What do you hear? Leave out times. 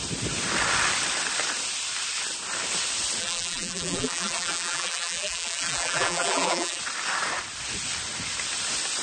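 Skis swishing and scraping over packed snow through a run of turns, with wind rushing on the microphone. The noise swells with each turn, with three louder, sharper scrapes along the way.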